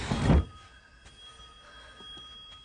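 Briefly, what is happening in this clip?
A telephone ringing.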